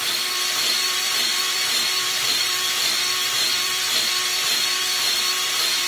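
Powered grease gun's motor running steadily with an even whine, pumping grease into the track tensioner cylinder of a CAT 304D CR mini excavator. The owner suspects the gun may be running out of grease.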